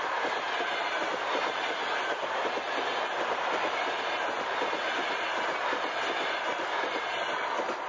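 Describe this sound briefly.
An EP1M electric locomotive and its long express passenger train pass close by at speed.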